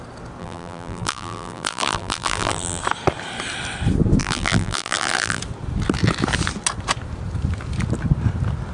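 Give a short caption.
Sharp cracks and crunches in scattered clusters as a Casio fx-7700GE graphing calculator's already shattered screen and plastic case are broken up further.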